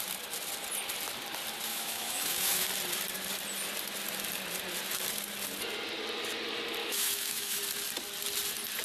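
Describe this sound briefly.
Bundles of dry reed stems rustling and crackling as they are handled and pressed into a thatched roof, a dense, uneven crackle that comes and goes with each movement.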